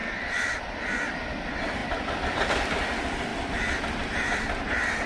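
Steady rushing noise of sea waves, with a bird calling in short repeated notes: twice in the first second or so, then four times over the last two seconds.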